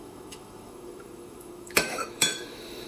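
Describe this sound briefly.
Dishware handled on a hard surface.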